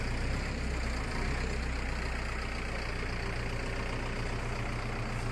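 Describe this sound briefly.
Diesel engine of a Bull backhoe loader running under load as the front loader lifts and carries a concrete pipe.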